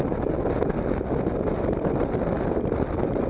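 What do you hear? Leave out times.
Steady wind rush and buffeting on the microphone of a motorcycle's onboard camera at road speed, with the bike cruising in sixth gear.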